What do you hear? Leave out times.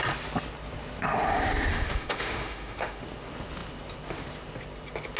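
A plastic spudger prying at the seam of an LG Gram 16 laptop's bottom cover: scattered sharp clicks and snaps as the cover edge is worked, with soft scraping and handling noise between them.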